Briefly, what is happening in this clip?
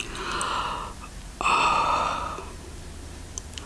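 Breathy sighs and exhalations from a person eating, three in all.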